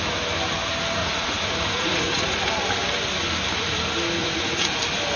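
Sauce simmering and sizzling in an aluminium wok over a low gas flame, a steady hiss. A few light clicks of chopsticks against the wok come about one and a half and four and a half seconds in.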